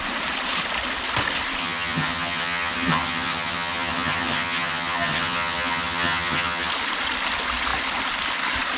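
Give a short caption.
Small woodland stream trickling and gurgling over rocks in a steady wash, with a few short knocks or crunches scattered through it.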